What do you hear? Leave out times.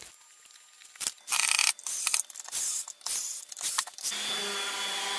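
Wood being handled and knocked, with a few short bursts of a drill driving pocket-hole screws.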